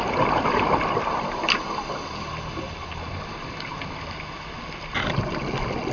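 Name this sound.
scuba bubbles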